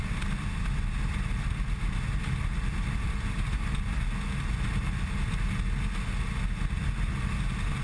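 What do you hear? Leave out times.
Cruiser motorcycle riding steadily at road speed: a constant engine drone under a heavy, even rush of wind on the microphone, with no change in speed or gear.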